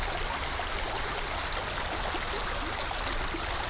Stream sound
Binaural recordings
Sony PCM D100+ Soundman OKM II